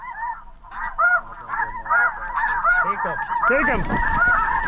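Snow geese calling: many overlapping high, arched honks from a flock, one after another. Near the end a louder, lower swooping call and a rise of noise come in.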